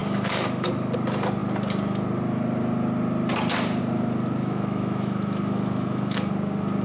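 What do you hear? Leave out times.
Scattered clicks, knocks and clinks of metal parts being handled: a chop saw's blade flanges and blade being taken off and set out for fitting. Under them runs a steady mechanical hum.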